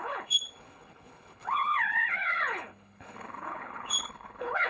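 Newborn American Staffordshire Terrier puppy whimpering. A wavering cry that falls away at the end comes about two seconds in and lasts about a second, with short rising squeaks near the start and just before the end.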